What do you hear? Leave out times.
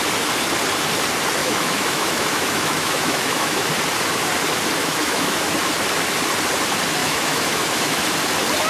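Steady rushing hiss of water.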